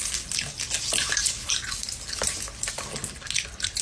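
A person chewing a crunchy snack close to the microphone: a run of irregular crisp crunches and mouth clicks.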